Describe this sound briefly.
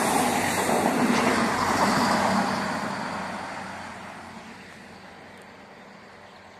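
Diesel railcar passing close over a level crossing.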